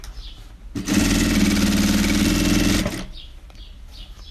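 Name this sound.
sewing machine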